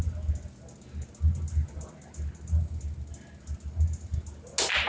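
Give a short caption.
Pool balls clicking during a shot.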